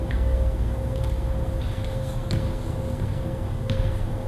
(binaural) a friend playing piano in a ballet practice room located in one of the attics of the Grand Theater. (sony d50 + luhd pm01 binaurals)
Poznań, Poland